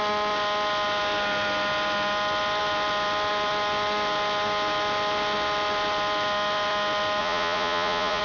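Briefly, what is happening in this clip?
Fuel-burning engine of a radio-controlled aerobatic model plane running in flight, a steady, even drone heard from on board the model.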